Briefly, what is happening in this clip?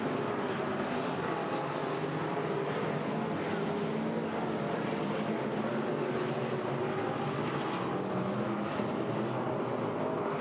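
Several dirt-track modified race cars running laps together, their V8 engines at high revs, the pitch rising and falling as they go around the track.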